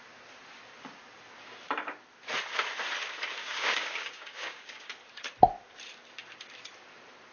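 Plastic mailer bag crinkling and rustling as a hand rummages inside it, then a few light clicks and one sharp click about five and a half seconds in as a carabiner in its card packaging is pulled out and handled.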